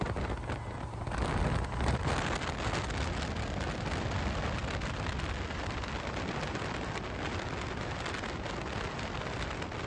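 Heavy rush of wind noise and road roar from a car travelling at freeway speed, building up about one and a half seconds in and then holding steady, with engine sound buried underneath.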